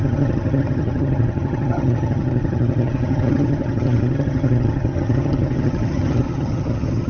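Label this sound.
motorcycle engine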